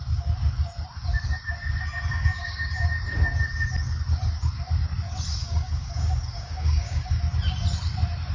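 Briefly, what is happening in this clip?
Birds chirping outdoors.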